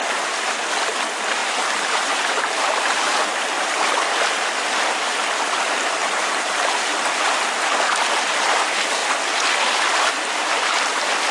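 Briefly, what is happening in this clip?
Water lapping with rain falling: a steady, even wash of splashing and hiss.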